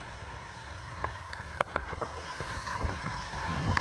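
Wind buffeting the microphone as a low, uneven rumble, with scattered sharp clicks, the loudest about two seconds in.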